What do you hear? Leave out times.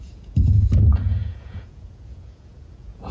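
Hand ratcheting crimping tool clicking as it crimps a terminal onto a thermostat wire.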